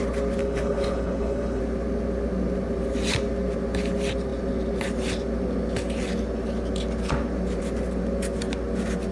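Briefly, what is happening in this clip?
A stack of 2022 Topps Update baseball cards being handled and slid through the hands, with small paper clicks and rustles.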